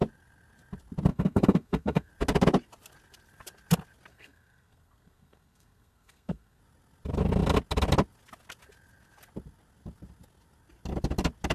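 Hammer blows in short quick runs of strikes, with single knocks between, as a cloth green screen is fastened to the wall.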